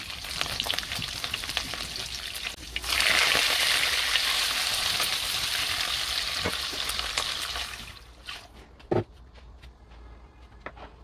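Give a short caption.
Hot oil sizzling in a non-stick wok as sardines fry and are stirred and scraped with a spatula, with scattered clicks.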